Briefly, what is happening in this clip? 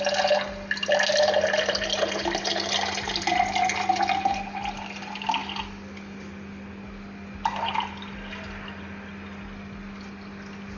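Infused water poured from a glass pitcher into a tall drinking glass.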